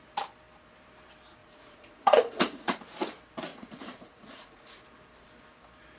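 Plastic shaker cup being shaken: after a single click, a run of short rattling strokes, about three a second, starting about two seconds in and stopping about three seconds later.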